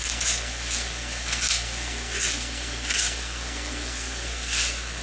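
Kitchen knife slicing through an onion held in the hand: a handful of short, crisp cuts at irregular intervals over a low steady hum.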